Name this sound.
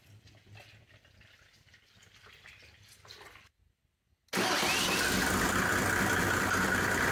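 diesel engine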